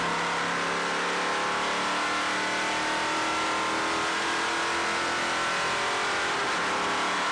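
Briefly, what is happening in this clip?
Stock car racing engine heard from inside the cockpit, running loud at high revs under full throttle. Its pitch climbs slowly for most of the stretch.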